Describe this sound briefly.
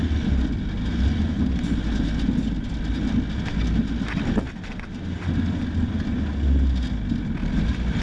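A rally car driven hard over rough ground, heard from inside the cabin.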